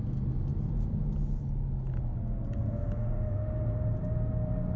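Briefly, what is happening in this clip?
2018 Kia Stinger GT's twin-turbo V6 pulling hard at speed on a race track.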